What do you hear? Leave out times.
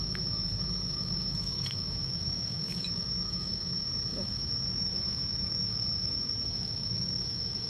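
A continuous high-pitched insect trill with a faint low hum underneath.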